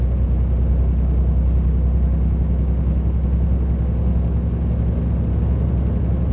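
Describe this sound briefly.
Vehicle engine and road noise while driving on the highway, a steady deep drone.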